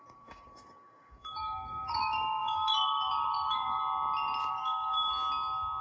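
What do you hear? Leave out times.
Wind chimes ringing.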